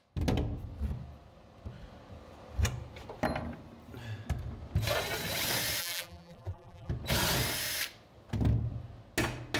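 DeWalt 20-volt cordless driver with a socket spinning rusty bolts out of a pickup's wooden bed floor. It runs in several bursts, the two longest about a second each in the second half, with clicks and knocks of the socket and bolts in between.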